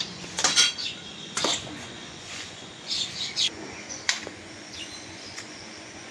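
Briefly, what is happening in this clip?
Butcher's cleaver chopping into a beef front leg on a wooden chopping block.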